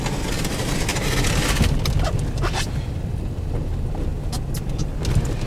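Inside the cabin of a vehicle driving on snow-covered roads: a steady low engine and road rumble, with a hiss of tyre noise over the first two seconds that then fades, and a few faint ticks.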